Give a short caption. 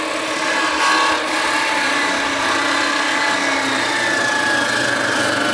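A few faint clicks.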